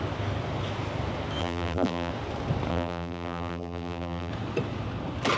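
Steady low background hum, broken by a few short clicks and knocks as a door's lever handle and latch are worked and the door is opened and passed through.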